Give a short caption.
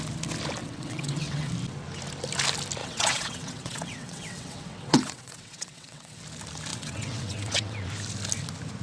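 Hands crumbling dried sand-cement lumps into muddy water: gritty crunching with scattered sharp snaps and crackles, crumbs splashing into the water, and the wet slosh of hands working the mud.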